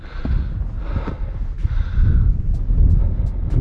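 Wind gusting over the microphone, a loud, uneven low rumble, with a hiker's heavy breathing twice as he climbs. A few light clicks come in the last second.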